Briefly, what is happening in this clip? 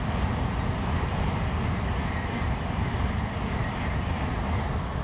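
N700-series Shinkansen train running past the station platform at speed.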